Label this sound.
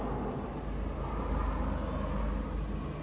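outdoor ambience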